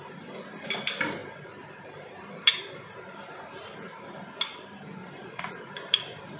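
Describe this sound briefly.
Wooden rolling pin rolling out dough on a marble countertop, with several sharp clicks and knocks as the pin and hands touch down on the stone.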